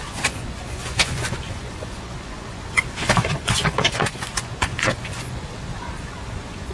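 Handling clatter of an electric crepe maker and ceramic dishes: a couple of single clicks, then a quick run of knocks and clinks about three to five seconds in as the pan is lifted from the batter dish and set back down.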